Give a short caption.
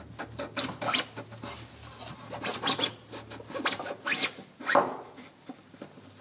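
Rudder post with white bushings being pushed up into its channel through a racing shell's hull, rubbing and scraping with irregular clicks and knocks.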